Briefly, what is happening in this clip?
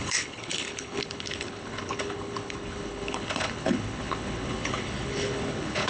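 Scattered small clicks and taps of hands working a Bolex B8 8mm cine camera: the side door is opened and a film reel is handled against the metal body and the reel posts inside.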